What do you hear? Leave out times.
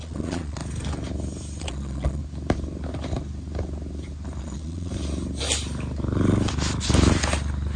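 Tabby cat purring steadily.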